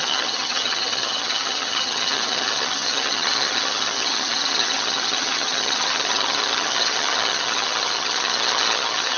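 Water-well drilling rig's engine running steadily with a constant hum, muddy water gushing up out of the borehole.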